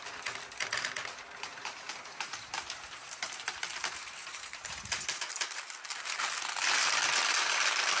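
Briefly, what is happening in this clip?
Many glass marbles rolling and clattering down a clear plastic tube and a perforated-board ramp, a dense stream of clicks.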